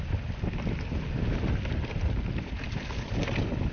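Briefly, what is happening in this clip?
Wind buffeting the microphone of a mountain biker's camera while riding a trail, a steady low rumble with scattered small clicks and rattles.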